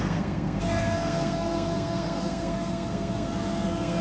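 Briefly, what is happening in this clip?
Woodworking machines cutting a hardwood board.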